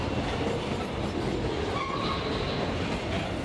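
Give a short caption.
Freight train of grain hopper wagons rolling past close by: a steady, loud rumble and clatter of steel wheels on the rails.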